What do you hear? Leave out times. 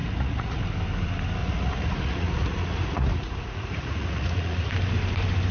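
GMC pickup truck engine running at low speed, a steady low hum, as the truck reverses a boat trailer down a ramp.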